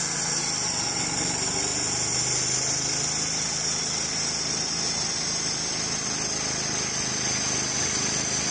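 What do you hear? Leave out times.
Wood-Mizer LT35 hydraulic sawmill running steadily, its engine and band blade at a constant pitch as it saws a squared log.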